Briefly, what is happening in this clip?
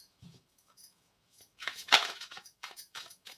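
A deck of tarot cards shuffled by hand: faint, short rustles and taps in a few clusters.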